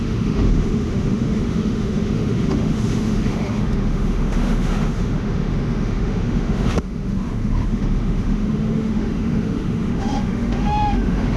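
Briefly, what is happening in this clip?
Tractor engine running steadily under way, heard from inside the cab.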